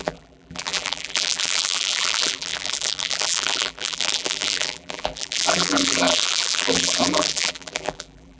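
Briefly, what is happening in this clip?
Foil trading-card pack wrappers crinkling almost without a break as packs are handled and opened.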